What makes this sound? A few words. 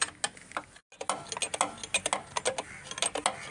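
screwdriver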